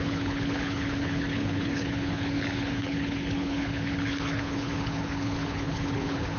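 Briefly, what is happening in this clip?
Magnorail drive running under the model roadway: a steady mechanical hum with one constant tone, with a few faint clicks over it.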